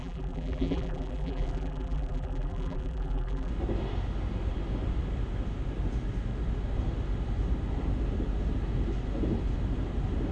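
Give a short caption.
Passenger train running along the track, heard from inside the carriage as a steady rumble of wheels on rail with faint clicks.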